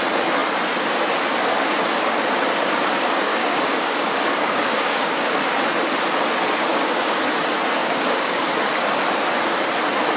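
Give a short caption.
Mountain stream rushing over rocks and a small ledge: a steady, unbroken rush of water.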